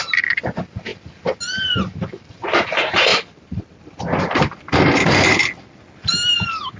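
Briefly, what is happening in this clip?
Young kittens, about three and a half weeks old, mewing several times in high, falling cries, between bouts of scraping and rustling.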